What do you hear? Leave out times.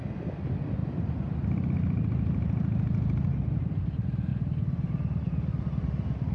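Road traffic.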